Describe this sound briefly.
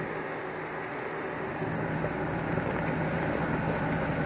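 Jeep Wrangler's engine idling with a steady low hum while the Jeep crawls slowly forward over a rocky dirt trail.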